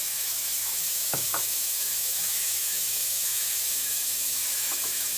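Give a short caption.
Minced garlic sizzling in hot fat in a cast-iron skillet, a steady frying hiss. A few sharp knocks stand out.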